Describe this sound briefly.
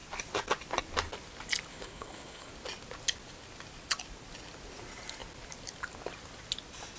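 A person chewing food with the mouth closed, close to the microphone.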